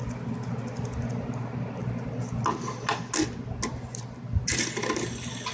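Plastic fidget spinner on a wooden tabletop: five sharp clicks and taps as it is handled, about halfway through. Then it is set spinning flat on the table, with a steady hiss.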